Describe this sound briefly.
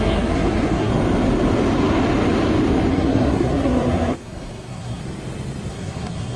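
Airbus A320-200's twin turbofan engines at takeoff power during the takeoff roll: a high steady whine that dips in pitch as the jet passes.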